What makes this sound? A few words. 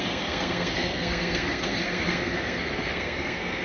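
train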